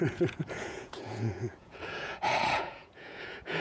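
A man laughing in a few short falling bursts, then loud gasping breaths as he catches his breath, out of breath from an exhausting run.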